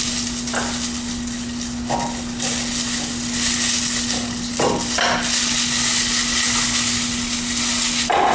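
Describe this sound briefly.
Hands working a brake caliper over new pads and rotor: scattered short metal clinks and knocks, with the crinkle of disposable plastic gloves, over a steady low hum.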